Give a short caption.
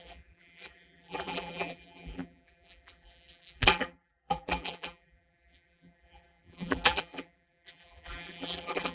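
Handling noises as multimeter test probes are unpacked: irregular bursts of rustling and light knocks on a wooden bench.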